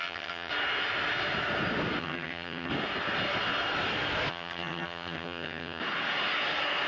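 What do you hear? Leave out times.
Airbus A330-243F freighter's Rolls-Royce Trent 700 jet engines at taxi power, a steady, continuous whine and rush with a fluctuating low rumble beneath.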